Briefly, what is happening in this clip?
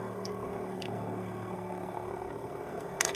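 A Beyblade spinning top, a vending-machine knockoff Wing Pegasus, launched into a plastic stadium.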